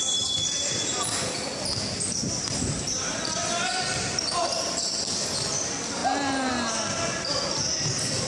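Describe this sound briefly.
Live basketball game in a gym: a basketball bouncing on the hardwood court as players dribble and run, with many short high-pitched sneaker squeaks. Spectators and players call out and talk throughout, the sound echoing in the large hall.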